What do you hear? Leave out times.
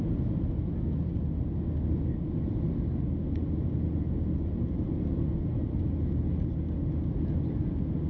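Steady cabin noise of a Boeing 737-800 in flight, heard at a window seat over the wing: the drone of its CFM56-7B turbofan engines and the rush of airflow, a deep even rumble that holds level.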